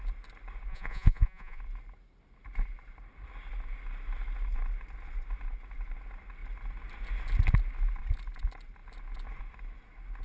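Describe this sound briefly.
Mountain bike descending a dirt downhill trail, recorded on a rider-mounted action camera: wind buffeting the microphone over the noise of tyres rolling on dirt and the bike rattling, with a few sharp knocks as it hits bumps.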